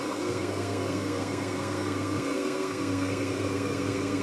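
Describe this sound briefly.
Makera Carvera desktop CNC milling a copper-clad PCB: the spindle runs with a steady whine over the hiss of the dust-extraction vacuum.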